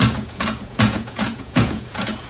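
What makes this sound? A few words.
floor jack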